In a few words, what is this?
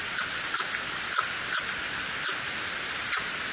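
bat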